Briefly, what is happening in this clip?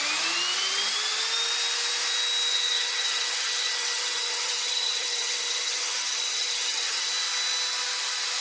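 Green Bosch handheld router spinning up.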